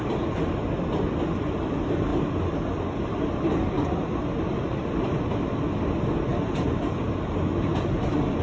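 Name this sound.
subway train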